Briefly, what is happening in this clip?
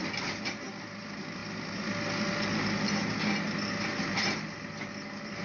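Wheeled excavator's diesel engine running steadily while it digs, with frequent short knocks and scrapes of the bucket biting into mud and rubble.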